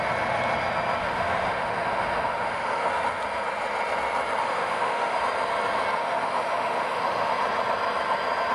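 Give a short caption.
HO scale model Union Pacific diesel locomotive pulling a double-stack train, with a steady diesel engine sound from its onboard sound system as it runs along the track.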